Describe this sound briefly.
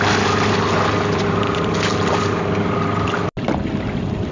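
Electric RC speedboat's motor running steadily across the water, a drone with a few constant tones.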